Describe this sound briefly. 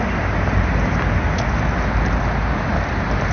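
Steady outdoor city ambience: a constant hum of road traffic with a low rumble underneath.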